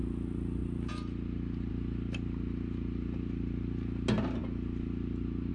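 An engine running steadily, with a few light metal clanks from the steel panel cover being handled; the loudest clank comes about four seconds in.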